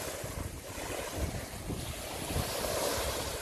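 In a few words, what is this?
ocean waves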